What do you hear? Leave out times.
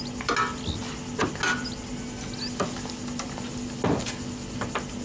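Scattered sharp clicks and light knocks of small hard objects on a wooden counter.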